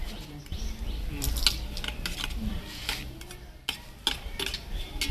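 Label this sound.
cutlery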